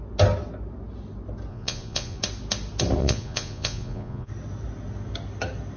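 A stainless steel pot is set down on the grate of a gas hob with a low thud. Then the hob's spark igniter clicks about eight times in quick succession, roughly four a second, as the burner is lit, with two fainter clicks a little later.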